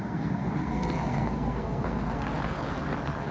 Soundscapes > Urban
voice 14-11-2025 12 car
Car, vehicle